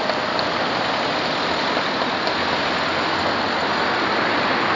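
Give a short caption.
A steady rushing outdoor noise with no distinct events.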